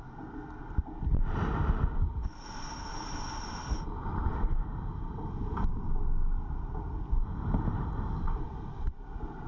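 Breathing in and out through a Scott PROmask full-face respirator and its breathing hose: air rushing through the mask in uneven swells. A high whistle sounds from about two seconds in for a second and a half.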